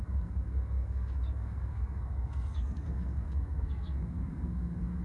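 Approaching Norfolk Southern diesel freight locomotive, still some way off, giving a low steady rumble that firms up slightly near the end.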